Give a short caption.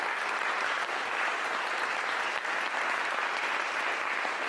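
Audience applauding, starting suddenly and holding at a steady, even level.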